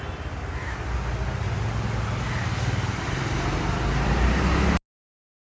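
A steady low rumble that grows slightly louder and then cuts off suddenly about five seconds in.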